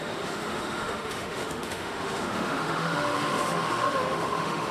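A motor vehicle's engine running at a steady pitch amid outdoor street noise, its hum growing louder about halfway through.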